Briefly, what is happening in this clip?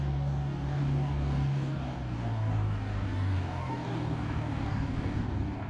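Kubota V1903 four-cylinder diesel engine of a homemade hydrostatic-drive tractor running, its speed rising and falling several times as the tractor is driven, with a fainter whine that rises and falls along with it.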